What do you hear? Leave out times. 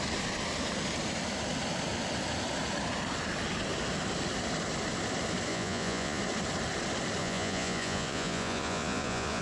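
Steady rush of flowing river water, with a few faint clicks now and then.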